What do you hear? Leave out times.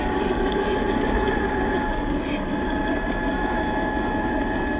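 An RC crawler's 550 electric motor and gearbox running with a thin steady whine over a rough rumbling noise.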